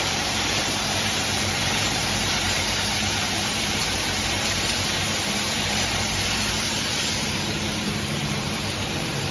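Automatic cork cap assembly machine running: a steady mechanical hum with an even hiss over it.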